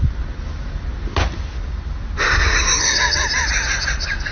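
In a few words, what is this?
hand slap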